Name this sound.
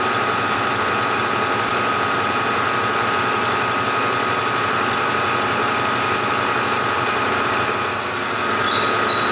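milling machine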